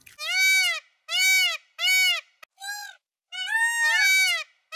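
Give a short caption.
A string of animal sounds.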